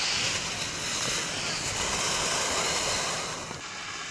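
Steady rushing noise of skiing downhill on a groomed slope: wind buffeting the microphone and skis hissing over the snow.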